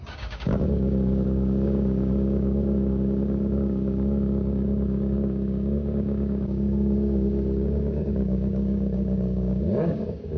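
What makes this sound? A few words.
motorcycle exhaust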